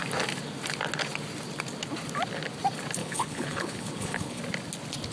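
Puppies scuffling close by and mouthing at a boot: scattered light clicks and rustles, with a few short high squeaks about two to three seconds in.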